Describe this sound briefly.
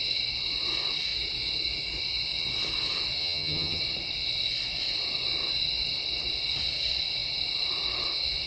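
Steady night insect chorus: several high, continuous, shrill tones layered together without a break.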